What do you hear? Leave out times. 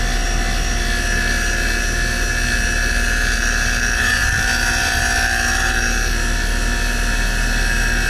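CPS 8 CFM vacuum pump running steadily, evacuating an air-conditioning system toward a deep vacuum.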